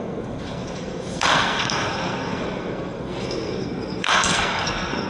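Baseball bat striking a ball twice, two sharp cracks about three seconds apart, each ringing on with echo in a large indoor hall.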